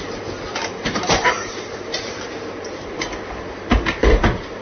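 A metal spatula clinks lightly in an aluminium kadhai of boiling sugar syrup. About three and a half seconds in come a loud knock and heavy thuds.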